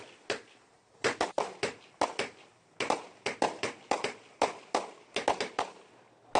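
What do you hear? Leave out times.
Two 200-gram 16-shot consumer firework cakes firing together.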